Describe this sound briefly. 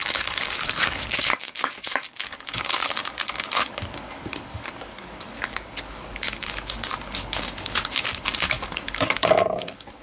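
Foil Pokémon card booster pack crinkling in the hands and being snipped open with scissors, in short irregular bursts of crackle and clicks.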